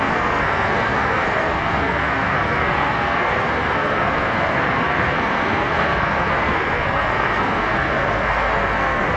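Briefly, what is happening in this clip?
Water pouring down from above and splashing onto a stone floor in a rock grotto: a steady, loud rushing hiss.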